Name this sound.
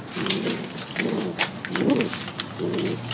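puppy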